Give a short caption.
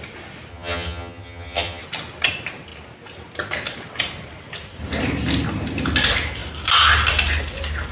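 People chewing and eating fried chicken and paratha by hand, with scattered small clicks from fingers and dishes.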